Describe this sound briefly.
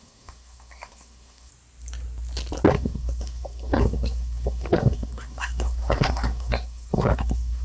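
Close-miked gulping of a fizzy drink from a glass mug.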